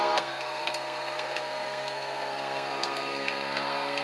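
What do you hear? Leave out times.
FoodSaver vacuum sealer's pump starting suddenly and running with a steady hum as it draws the air out of the bag.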